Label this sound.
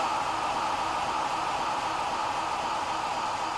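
crowd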